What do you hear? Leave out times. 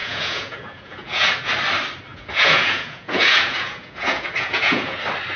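Old wallpaper being scraped off a wall with a hand scraper.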